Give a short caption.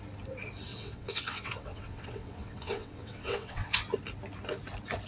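A person chewing a bite of crispy fried chicken with the mouth closed, heard as faint, scattered clicks and crackles close to the microphone.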